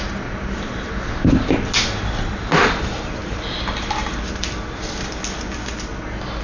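Trading cards being handled between the fingers: a few short clicks and light rustles of card stock, the sharpest click a little under three seconds in, over a low steady room hum.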